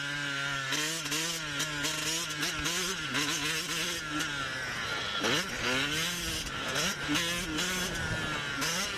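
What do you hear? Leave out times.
Husqvarna TC 85 motocross bike's 85cc two-stroke engine being ridden hard, its pitch rising and falling over and over as the rider works the throttle and shifts gears.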